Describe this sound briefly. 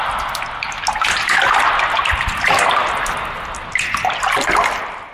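Water trickling and dripping, with a handful of sharper, louder drips at irregular intervals.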